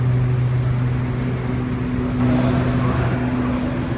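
Steady low mechanical hum filling a large indoor room: a constant low drone with a fainter higher tone above it, over an even background hiss. A short patch of extra mid-pitched noise comes in a little past halfway.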